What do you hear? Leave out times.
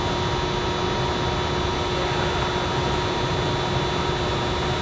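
Loud, steady machine hum and rush of air with several steady whining tones, like a large ventilation blower running.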